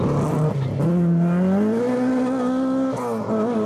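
Mk1 Ford Escort rally car's engine revving hard as it accelerates away, its pitch climbing. About three seconds in there is a brief dip and wobble as it changes gear, then the pitch climbs again.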